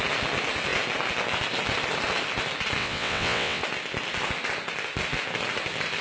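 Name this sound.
firecracker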